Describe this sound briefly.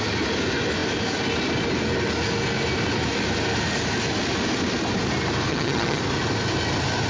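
Freight train of tank cars rolling past, with steel wheels running over the rails.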